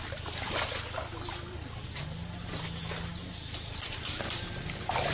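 A hooked patin (pangasius catfish) thrashing at the surface of a pond, a few sudden water splashes with several close together about four seconds in, over a steady low hum.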